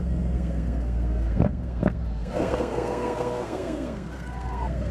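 Motorcycle engines: a low, steady rumble from the Yamaha MT-07's engine, with a few sharp knocks about one and a half seconds in. Partway through, a motorcycle engine revs up and then drops steadily in pitch.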